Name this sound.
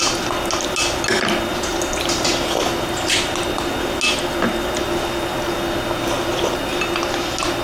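utensils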